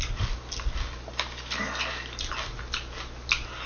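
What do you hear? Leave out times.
Close-up crunching and chewing of mouthfuls of Raisin Bran Crunch cereal, in irregular sharp crunches, with a plastic spoon clicking and scraping in a plastic bowl between bites. A steady low hum runs underneath.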